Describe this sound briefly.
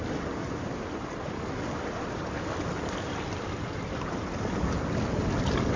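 Ocean surf.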